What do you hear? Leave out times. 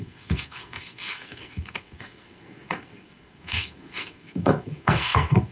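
Foam adhesive pop dots and paper being handled on a craft table: light rustling, peeling and scattered clicks.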